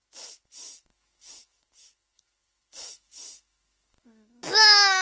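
A young girl sniffing in short puffs, mostly in pairs. Near the end comes a loud, drawn-out voiced cry that falls in pitch as it ends.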